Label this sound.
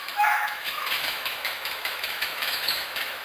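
dog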